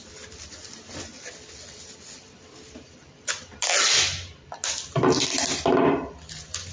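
Clear packing tape pulled off the roll in two loud screeching rips, about three and a half seconds in and again a second later, the second longer, each sliding down in pitch.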